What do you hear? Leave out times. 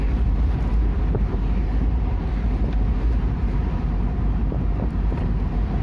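Steady engine and road-noise rumble from inside a moving vehicle's cabin, deep and even throughout, with a faint constant hum above it.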